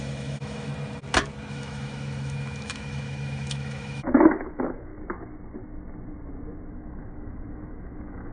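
Eggs being cracked into a frying pan: a sharp click about a second in, then a short loud crackle a little before the middle, over a steady low hum.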